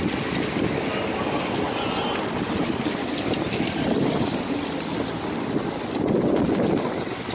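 Wind blowing on the phone's microphone: a steady rushing noise, with a louder gust about six and a half seconds in.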